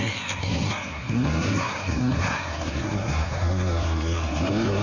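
Enduro dirt bike engine revved up and down in quick throttle blips, about two a second.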